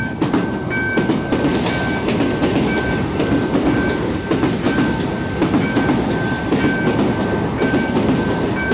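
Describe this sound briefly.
Level-crossing warning bell ringing in a steady, brisk series of strikes.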